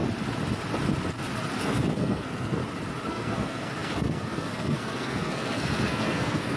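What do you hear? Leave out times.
Go-kart engines running as karts lap the track, a steady uneven mechanical drone.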